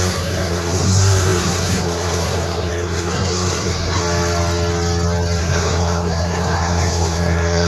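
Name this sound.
drone hum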